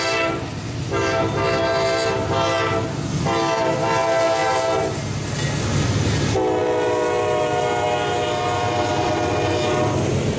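Norfolk Southern diesel freight locomotives sounding a multi-chime air horn in repeated long blasts as they approach and pass. Each chord drops in pitch once the lead unit goes by, about six and a half seconds in, over the low rumble of the engines and the rolling train.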